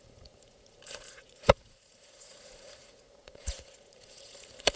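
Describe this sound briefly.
Audio from a camera held underwater among rocks and seaweed: a faint steady hum with scattered sharp clicks and knocks, about a dozen over the span, as the camera bumps and scrapes against the bottom.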